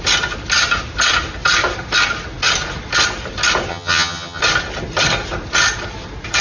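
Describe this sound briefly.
Socket ratchet clicking as it backs out an already-loosened 17 mm brake caliper bracket bolt. A few scattered clicks come first.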